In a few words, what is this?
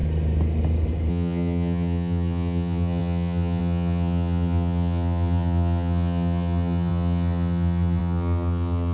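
tram engine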